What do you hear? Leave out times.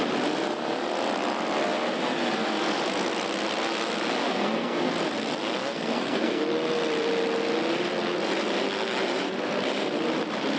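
Many demolition derby cars running and revving at once in the arena, their engine notes rising and falling over one another without a break.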